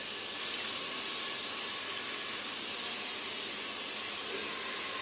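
Food sizzling in hot oil in a metal pot on a gas burner: a steady, even hiss.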